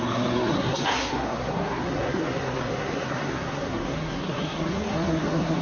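Tour coach's diesel engine running as the bus passes close by, a steady low drone, with a sharp click about a second in.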